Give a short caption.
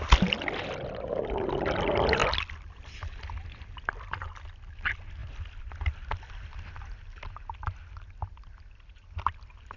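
Water sloshing and lapping at an action camera held at the surface beside a sailboat's hull, with scattered small knocks and clicks.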